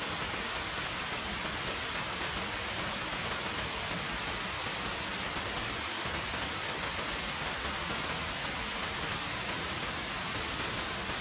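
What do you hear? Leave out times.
Rain falling steadily, an even continuous hiss.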